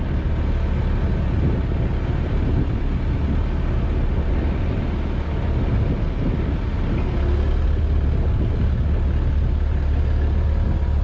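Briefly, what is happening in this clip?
An engine running steadily at close range, with a few faint knocks over it.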